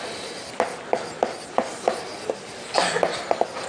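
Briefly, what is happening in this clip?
Chalk writing on a blackboard: a quiet series of sharp, irregular taps and light scrapes.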